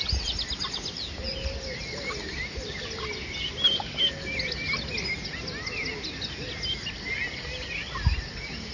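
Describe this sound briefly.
Outdoor bird ambience: small birds singing and twittering throughout, with a low rumble of wind on the microphone at times.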